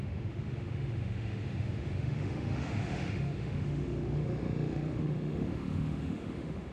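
Distant drone of a Lockheed C-130 Hercules's four turboprop engines, a steady low rumble that swells a little past the middle.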